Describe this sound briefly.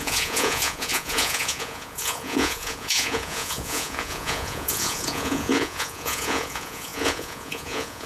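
Refrozen shaved ice being crunched and handled over a stainless steel bowl: scattered clinks and crackles.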